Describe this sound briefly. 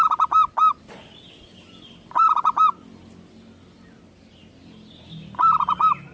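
Local zebra dove (perkutut) cooing.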